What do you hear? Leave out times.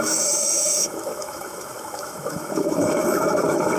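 Scuba diver breathing through a regulator underwater.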